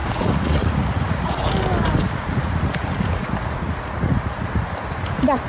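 Child's bicycle with training wheels rolling over asphalt: a steady low rumble with irregular knocks. A man's voice speaks briefly near the end.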